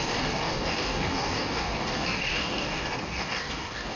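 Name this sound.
tram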